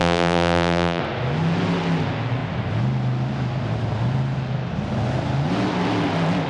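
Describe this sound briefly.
Monster truck's Hemi V8 engine revving hard and easing off again and again, its pitch climbing and dropping several times.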